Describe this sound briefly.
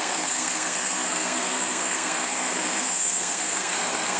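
Lockheed C-130 Hercules's four Allison T56 turboprop engines running steadily as it taxis: a constant high-pitched turbine whine over a droning stack of propeller tones.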